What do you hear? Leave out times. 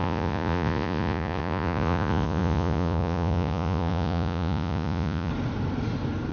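Steady outdoor traffic noise.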